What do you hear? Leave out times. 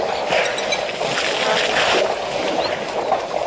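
Waterhole ambience: many birds chirping and chattering without pause.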